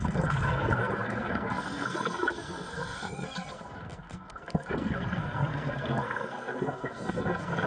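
A scuba diver's exhaled breath bubbling out of the regulator underwater: two loud surges of bubbling and gurgling, one starting just after the start and another about four and a half seconds in.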